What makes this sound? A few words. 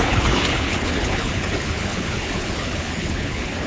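rain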